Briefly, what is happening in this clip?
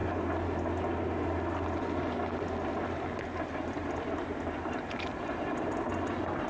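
Distant passenger train running along the line, a steady rumble of wheels on rails with a low hum beneath.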